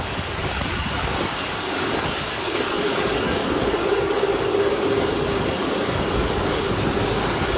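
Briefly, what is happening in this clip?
Steady loud roar of the cooling fans of a bitcoin mining farm: large wall-mounted exhaust fans and the fans of rows of ASIC mining rigs.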